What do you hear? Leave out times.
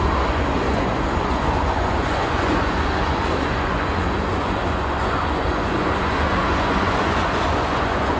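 Utah Railway coal hopper cars rolling past, a steady rumble of steel wheels on rail.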